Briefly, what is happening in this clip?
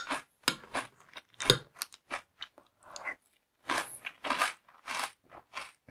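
Cornflakes with milk being chewed close up.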